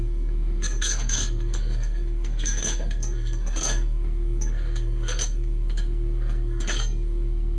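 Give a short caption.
Steel chain of riveted ankle shackles clinking in about six short, irregular jingles as the feet shift, over a steady low hum.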